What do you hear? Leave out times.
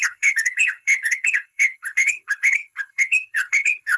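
Yellow-vented bulbuls (trucuk) calling in fast, loud runs of short chattering notes, in several bursts with short pauses, as in a fighting exchange between birds.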